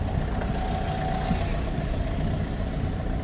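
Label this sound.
engine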